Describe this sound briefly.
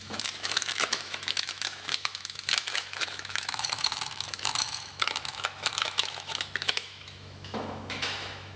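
Small plastic M&M's candy wrappers crinkling and tearing as they are handled and opened.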